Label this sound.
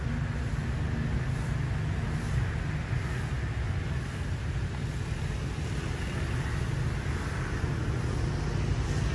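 traffic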